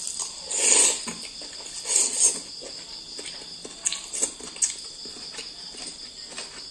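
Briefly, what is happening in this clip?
Metal spoon clicking against a ceramic bowl and eating noises as instant noodles are scooped and eaten, with several sharp clinks.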